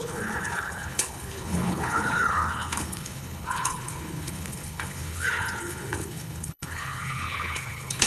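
Oil sizzling faintly as pieces of dough deep-fry in a steel kadai. A wire mesh skimmer gives a few light clinks against the pan as it stirs and lifts the fried pieces out of the oil.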